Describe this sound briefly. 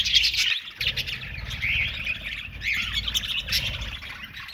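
A flock of budgerigars chattering and chirping continuously, a dense, busy warble of many birds at once.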